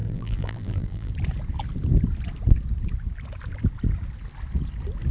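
Wind buffeting the microphone in an uneven, gusty rumble, with small waves lapping and splashing at the lake's edge.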